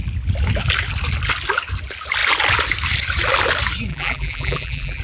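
Wind rumbling on the microphone, with faint, irregular splashing of water at the river's edge.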